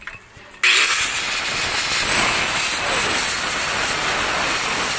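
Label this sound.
angle grinder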